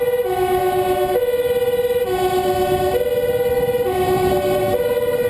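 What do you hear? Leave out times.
Two two-tone emergency sirens sounding at once, out of step with each other.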